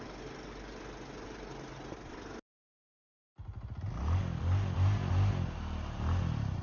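A steady mechanical whirr and clatter, like a film projector, plays under the countdown leader and cuts off suddenly. After a second of silence, a vehicle engine revs up and down several times.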